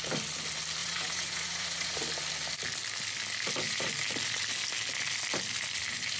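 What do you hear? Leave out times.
Chicken pieces frying in hot oil in a cast-iron wok, a steady high sizzle. A wooden spoon scrapes and knocks against the pan several times as the pieces are turned and lifted out.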